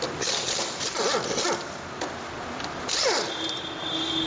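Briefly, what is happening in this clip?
Wrench loosening the 10 mm bolts of a Hero Passion Pro BS6 engine's cylinder-head cover, heard as short bursts of metallic clicking and rattling.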